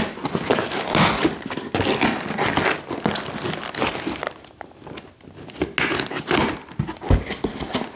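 A cardboard box being opened by hand: flaps scraping and shiny packing material inside crinkling and rustling in irregular snatches, with a short lull about halfway through.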